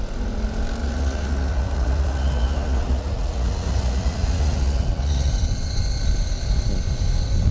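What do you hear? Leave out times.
Vintage Vespa Super 150 scooter's two-stroke engine running while riding in traffic, with wind noise on the microphone.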